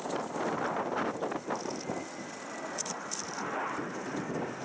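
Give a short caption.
Steady rumble of aircraft engines overhead: a KC-130 tanker's four turboprops and two F/A-18 Hornets' jet engines flying together in an aerial-refueling formation.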